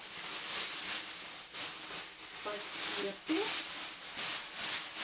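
Large thin plastic tyre-storage bag rustling and crackling as it is unfolded and shaken open.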